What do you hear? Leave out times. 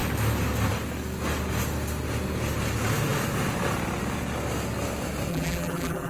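Heavy diesel machinery running steadily: a Schäffer mini loader working close by over the drone of a 300 hp Bandit brush chipper's engine.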